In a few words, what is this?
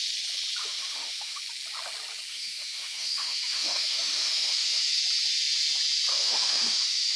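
insects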